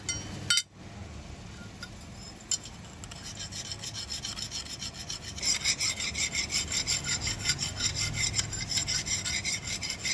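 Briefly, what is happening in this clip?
Hand file rasping back and forth over the steel of a hoe head on an anvil.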